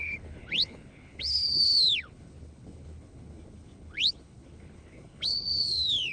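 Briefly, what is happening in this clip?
Sheepdog handler's whistle commands to a working border collie.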